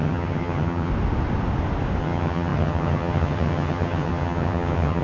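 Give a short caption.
Shallow river rapids rushing over a flat rock bed: a steady, unbroken noise of fast-moving water.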